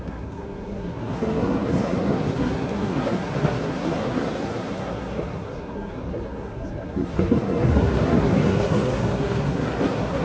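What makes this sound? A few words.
waves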